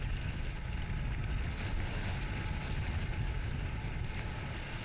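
Wind buffeting the microphone as a loud, fluctuating low rumble, with a single knock about two seconds in.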